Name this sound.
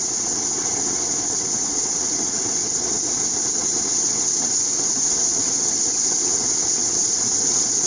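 compressed air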